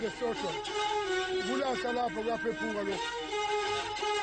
Botanic Gardens, Durban, NoMashizolo traditional street busker
NoMashizolo traditional street busker in Durban KwaZulu Natal
Berea, South Africa, April 2009